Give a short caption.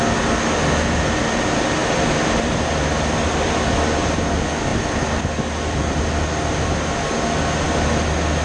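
Machinery running steadily.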